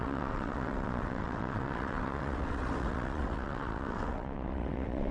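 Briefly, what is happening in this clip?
Steady road traffic on a busy multi-lane city street, heard from the pavement, with a low engine drone.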